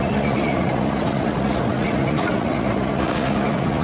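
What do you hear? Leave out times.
Large old vertical turret lathe running: a steady mechanical rumble and hiss.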